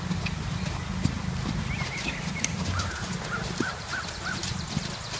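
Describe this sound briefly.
Friesian horse trotting on sand footing: faint, soft hoofbeats in a steady rhythm.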